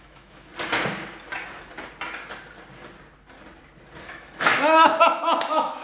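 Stiga table hockey game in play: several sharp plastic knocks and clacks as the rods, players and puck strike each other and the boards. A short voiced exclamation comes near the end.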